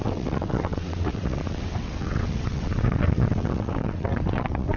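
Wind buffeting the microphone aboard a motorboat under way, with a steady low rumble of the boat and water beneath and crackles of wind hitting the mic throughout.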